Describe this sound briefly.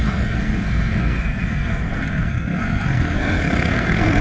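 Motocross bike engine running under load as the bike is ridden, its pitch rising and falling with the throttle.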